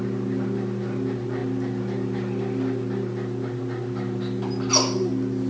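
A dog gives one short, high whimper that slides down in pitch about four and a half seconds in, over a steady low hum from the swim pool's pump.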